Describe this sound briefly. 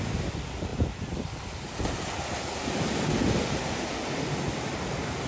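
Surf breaking and washing up the sand and against the hull of a grounded motor yacht, with wind on the microphone.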